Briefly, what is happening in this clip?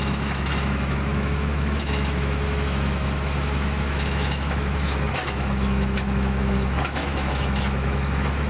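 Hydraulic excavator's diesel engine running steadily under load, heard from the operator's cab, with a higher hum that comes and goes and shifts a little in pitch as the boom and bucket dig mud out of the ditch. There are a few faint knocks.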